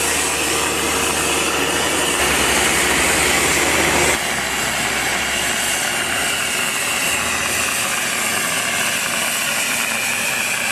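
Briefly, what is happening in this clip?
Road-marking machine laying a hot spray-plastic line.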